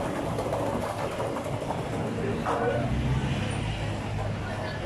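Street ambience: traffic running with a low rumble that swells about halfway through, and short snatches of passersby's voices.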